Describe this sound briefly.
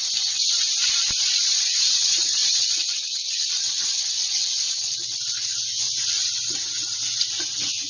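Chopped garlic just dropped into hot oil, sizzling in a frying pan with a steady hiss.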